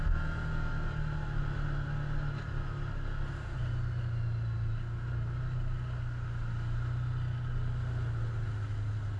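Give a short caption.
Can-Am Commander side-by-side's V-twin engine running under way, heard from the driver's seat.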